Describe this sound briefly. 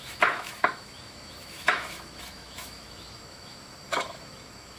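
Crickets trilling steadily in the background, with about six sharp knocks at uneven intervals over it.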